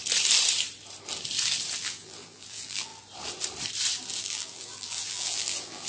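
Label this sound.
plastic strips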